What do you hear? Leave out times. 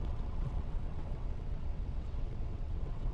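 A car driving on a rain-soaked road, heard from inside the cabin: a steady low rumble of tyres on wet pavement and the engine, with the heavy rain.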